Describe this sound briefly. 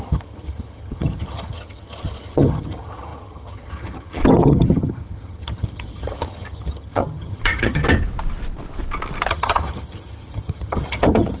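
Wooden boards knocked and set down on a timber frame: a series of knocks.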